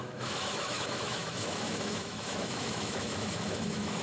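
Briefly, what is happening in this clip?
Blade cylinder of an old cylinder lawnmower spinning fast with an abrasive sharpening strip grinding the blade edges: a few clicks.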